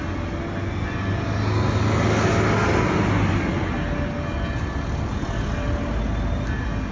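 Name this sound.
traffic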